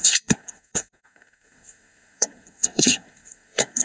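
Scattered sharp clicks and light knocks of a phone being handled, fingers touching and brushing it close to its microphone. They come in a cluster near the start and again around three to four seconds in.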